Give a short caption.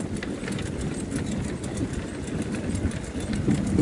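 Bicycles rolling along a wooden plank boardwalk: a steady rumble of tyres on the boards with scattered light clicks and rattles.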